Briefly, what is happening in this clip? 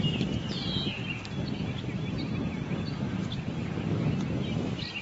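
Wind buffeting the microphone as a steady low rumble, with birds chirping in short, scattered calls.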